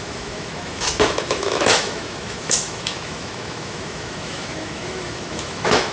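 A handful of short, sharp clicks and taps over a steady faint hiss: several close together about one and a half seconds in, the loudest among them, and one more near the end.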